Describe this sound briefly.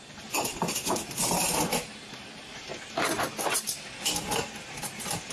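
Metal cutlery clinking and clattering, handled in a plastic drawer tray and dropped into a ceramic mug.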